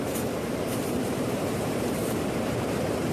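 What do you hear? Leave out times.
Steady rushing of river rapids close by, with scattered light crinkles and rustles as a plastic bag is handled.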